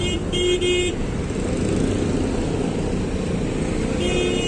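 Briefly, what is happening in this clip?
Busy traffic and engine noise with voices, broken by short vehicle horn toots a few times.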